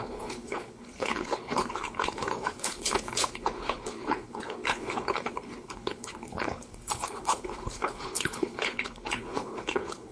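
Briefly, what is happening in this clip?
Close-miked chewing of a croffle with whipped cream and chocolate.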